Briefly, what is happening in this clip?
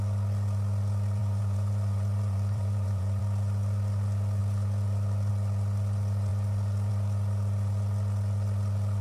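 Electric motor of a bench lubricity (friction) tester running steadily, driving a brass roller under eight weights in the test oil: an unchanging low hum with a fainter higher overtone.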